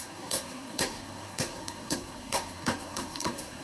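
Black ink pad being tapped repeatedly against a stamp to ink it up: about ten sharp, uneven taps, roughly two a second.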